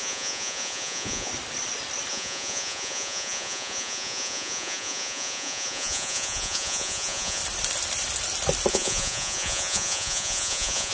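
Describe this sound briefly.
Insects, crickets by their sound, trilling in one steady high note.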